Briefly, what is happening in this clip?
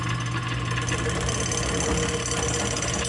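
Milling machine with an end mill milling down an aluminum channel.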